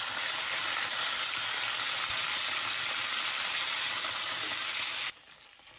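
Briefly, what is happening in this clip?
Chicken pieces sizzling in hot oil in a cast-iron skillet as they brown.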